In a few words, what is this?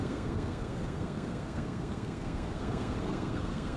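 ocean surf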